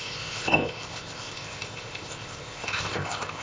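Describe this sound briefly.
Taro (arbi) strips sizzling in oil in a nonstick kadhai as its glass lid is lifted off.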